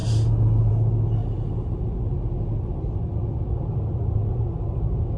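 Steady low drone of engine and road noise inside a Dodge Charger Scat Pack's cabin while cruising on the highway, with a brief rustle at the very start.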